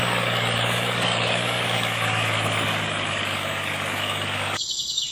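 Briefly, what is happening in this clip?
Small DC motors of miniature toy tractors running steadily, a low hum with hiss, in two long stretches.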